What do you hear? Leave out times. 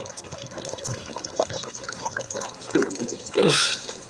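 Chicken korma simmering in a clay karahi: a steady scatter of small bubbling pops and drips.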